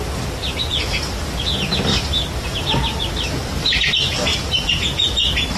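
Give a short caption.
Four-week-old chicks peeping.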